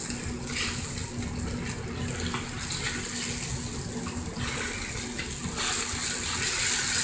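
Sauce boiling in a hot wok, a steady bubbling hiss, as cornstarch slurry is stirred in to thicken it, with a steady low hum underneath. A short clink near the end.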